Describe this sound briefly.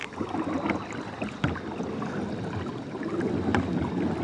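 Kayak paddle strokes and water swishing close to the microphone, with a few sharp knocks.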